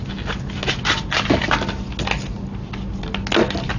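Long latex modelling balloon being twisted by hand: rubber squeaking and rubbing in short, irregular squeaks, with one sharper, louder squeak about three and a half seconds in.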